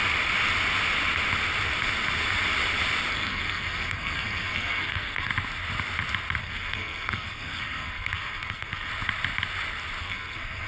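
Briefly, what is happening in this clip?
Skis sliding over snow: a steady hiss with scattered clicks and knocks.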